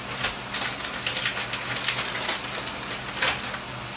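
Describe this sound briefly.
Chicken breast pieces and sliced mushrooms sizzling in a stainless steel frying pan.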